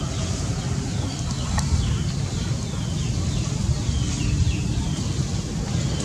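Wind rumbling on the microphone, with small birds repeatedly giving short, high chirps that fall in pitch.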